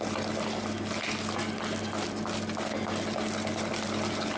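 Wire whisk beating a thin batter in a plastic bowl: soft, irregular wet clicks and slaps of the whisk through the batter, over a faint steady hum.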